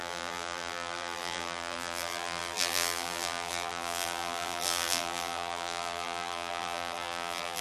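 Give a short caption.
Homemade hazelnut husking machine running steadily, its rotor churning nuts and husks with a continuous rattle and a steady hum, and a few sharp clacks as nuts strike the metal.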